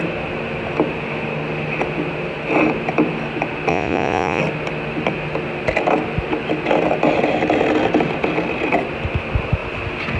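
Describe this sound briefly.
Scribing dividers dragged along a textured wall, the metal point scraping over the bumpy texture while the pencil point marks the mantle's wooden side.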